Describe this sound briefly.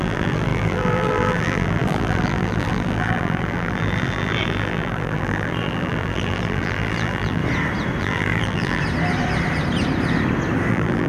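Crows cawing now and then over a steady low background rumble.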